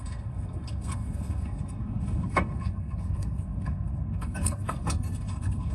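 Scattered light metallic clicks and clinks of a steel brake caliper bracket and its 17 mm bolts being handled and threaded in by hand, a handful of them sharper, over a low steady hum.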